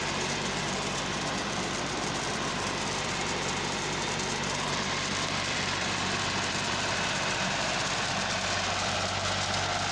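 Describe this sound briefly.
New Holland 4710 tractor's diesel engine running steadily, driving the sprayer's pump.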